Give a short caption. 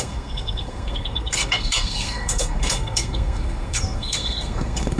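Small birds chirping and twittering in short calls and quick rattling trains, with scattered sharp clicks over a low steady background rumble.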